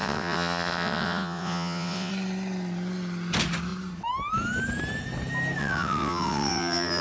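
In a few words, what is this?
truck engine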